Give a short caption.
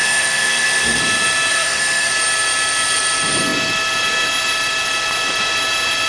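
News helicopter's turbine engine running steadily: a faint, even whine made of several held tones.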